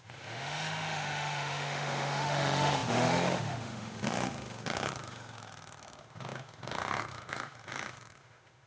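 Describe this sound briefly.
Arctic Cat Thundercat 1000 ATV's V-twin engine revving up and down over and over as the quad is thrown around in snow, its note rising and falling.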